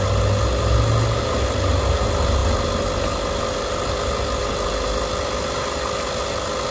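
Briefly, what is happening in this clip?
A steady mechanical hum like an engine idling, holding constant pitch throughout.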